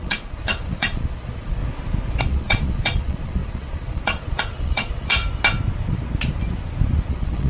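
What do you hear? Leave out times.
Hammer tapping on a metal part in quick strokes, each with a short metallic ring.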